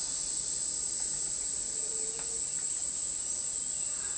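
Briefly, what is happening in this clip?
Steady high-pitched drone of a tropical insect chorus, with a few short harsh bird calls breaking in now and then, some in quick pairs.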